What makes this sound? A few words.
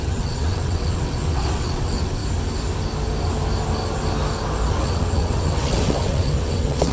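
cricket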